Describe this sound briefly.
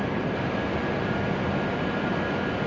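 Steady whirring hum of a stationary E7 series Shinkansen's onboard equipment running while it stands at the platform, with a couple of faint high steady tones over it.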